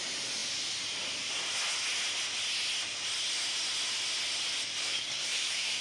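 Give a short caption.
Pressure-washer lance spraying a steady, loud hissing jet of hot water onto metal table legs and frames, blasting off baked-on kitchen grease.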